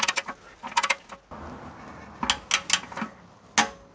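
Torque wrench ratchet with a 24 mm socket tightening an automatic transmission drain plug: several short runs of quick ratchet clicks on each swing, then a single click near the end.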